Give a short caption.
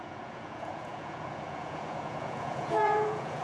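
Two diesel locomotives running light engine, led by ex-South Australian Railways 830 class ALCo DL531 No. 872, approaching and passing.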